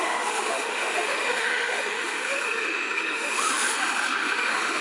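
Electric motor and geared drivetrain of a radio-controlled scale Land Rover Defender truck whining steadily as it crawls through thick mud.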